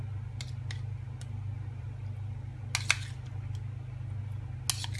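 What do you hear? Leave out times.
A metal spoon clinks now and then against a china bowl and a glass dish as diced fruit cocktail is spooned out and spread.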